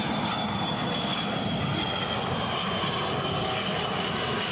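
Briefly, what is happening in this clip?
Beriev Be-200 amphibious jet's two Progress D-436TP turbofan engines in a low display pass, running loud and steady.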